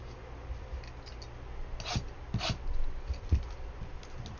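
Plastic shrink wrap being torn and rubbed off a sealed box of trading cards by hand: several short scratchy rips and rubs, the loudest about two seconds in.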